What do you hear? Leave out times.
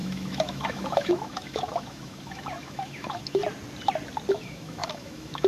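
A thin stream of water pouring into a body of water, with a steady splashing trickle and many quick, irregular bubbly plinks as bubbles form and burst.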